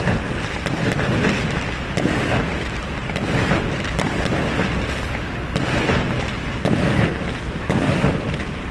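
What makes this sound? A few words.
fireworks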